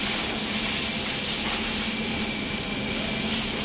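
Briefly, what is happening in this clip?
Steady loud mechanical din of circular knitting machines running on a knitting mill floor, an even hum with a hiss over it.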